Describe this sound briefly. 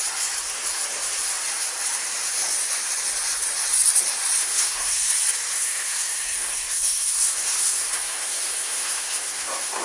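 High-pressure washer jet spraying water onto a car's steel wheel hub, a steady loud hiss, blasting off caked-on grease.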